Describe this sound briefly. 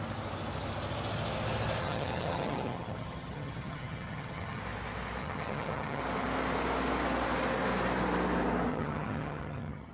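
Vintage trucks and cars passing on the road in two waves, engine and tyre noise building, peaking and fading.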